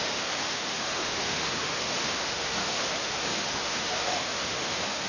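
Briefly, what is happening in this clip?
Kozjak waterfall and the stream below it rushing: a steady, even hiss of falling and running water.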